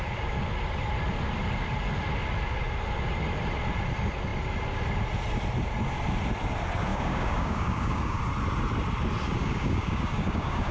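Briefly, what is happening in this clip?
Wind rushing over the microphone of a camera on a bicycle descending at speed: a loud, steady rumble with no break.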